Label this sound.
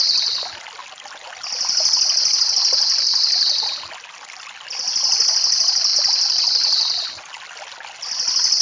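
crested jay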